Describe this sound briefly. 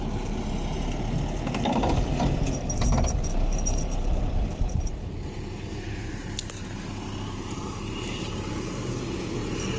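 Four-wheel-drive vehicles driving slowly off-road over sand and rock, with a steady engine note and a few sharp knocks and clicks.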